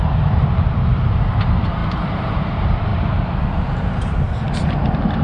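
Steady low outdoor rumble, with a few faint clicks from hand-tightening the threaded top of a backflow preventer.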